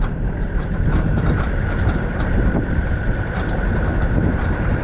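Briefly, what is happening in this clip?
Land Rover Defender 90's TD5 five-cylinder turbodiesel running under way on a rough dirt track, with tyres crunching over stones and the body rattling over the bumps. A steady high whine runs over the rumble.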